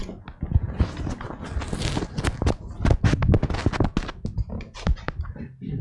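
A run of irregular clicks, knocks and rustling from a person moving about and handling things close to the microphone, starting suddenly and loudest about one and a half to three and a half seconds in.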